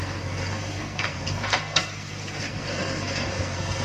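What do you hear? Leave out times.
JCB 3DX backhoe loader's diesel engine running steadily while the backhoe digs into soil and sand, with a few sharp metallic knocks from the bucket and arm linkage.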